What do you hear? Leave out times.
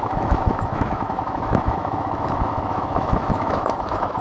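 Royal Enfield Himalayan's single-cylinder engine running steadily at low speed on loose gravel, with frequent clicks and knocks of stones and the bike rattling over the rough surface.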